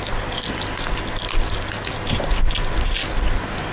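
Crunching and chewing of a giant water bug eaten by hand, its shell crackling in sharp little cracks, with the loudest crunch about three seconds in.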